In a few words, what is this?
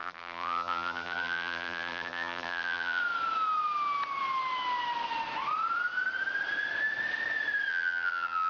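police siren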